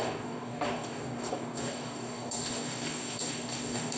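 Utensil set down against a dish: two sharp clinks about half a second apart at the start, then a few fainter clicks, over a steady low hum.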